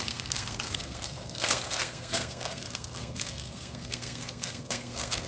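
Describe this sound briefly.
Plastic-gloved hand tossing and squeezing julienned Korean radish in seasoning.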